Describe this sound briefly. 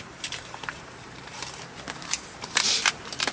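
Plastic food packets being handled and opened.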